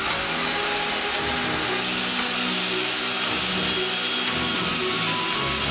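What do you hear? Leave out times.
Festool plunge-cut track saw running steadily along its guide rail, its blade cutting through cured epoxy resin and throwing off resin chips.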